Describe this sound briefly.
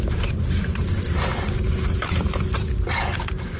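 Orange PVC drain pipe with rubber couplings being shoved and worked into place in a trench: scattered scrapes and knocks of plastic on grit and soil.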